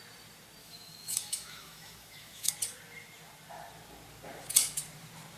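Scissors snipping through folded loops of woolen yarn: three sharp snips over the few seconds, the last the loudest.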